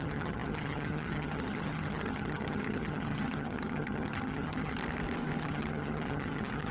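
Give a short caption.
Steady rain falling on a street, a dense patter of fine drops over an even hiss.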